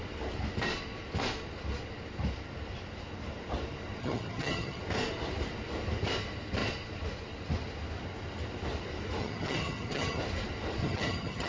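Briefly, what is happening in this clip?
Cassiopeia sleeper train's E26 series double-deck coaches rolling past with a steady rumble, their wheels clicking over rail joints.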